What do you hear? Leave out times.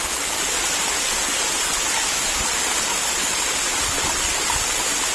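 Small mountain brook flowing: a steady rush of running water.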